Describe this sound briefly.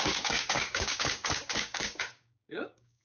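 Home-built compressed-air (HPA, 100 psi) Nerf blaster firing full auto.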